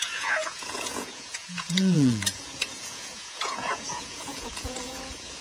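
Two people eating with spoons off plates: light clicks of spoons on crockery and blowing or slurping at hot food. About one and a half seconds in there is one low vocal sound that falls in pitch over nearly a second.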